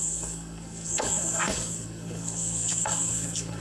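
Wooden planks and poles being handled and knocked together, with three sharp knocks about a second in, half a second later and about three seconds in, over a steady high-pitched whine.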